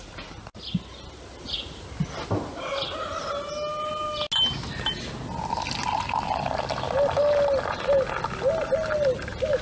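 A rooster crows once, a long call, in the first half. A sharp knock follows, the loudest sound. Then water runs from a samovar tap into glass tea glasses, giving a series of short pitched gurgles as they fill.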